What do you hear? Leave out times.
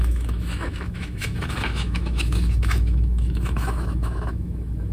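Paper pages of a CD liner-notes booklet rustling and scraping as they are handled and turned, with scattered short rustles and clicks over a steady low hum.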